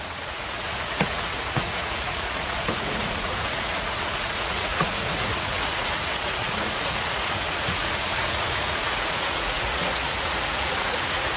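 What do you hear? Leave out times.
Heavy rain pattering on a gazebo canopy.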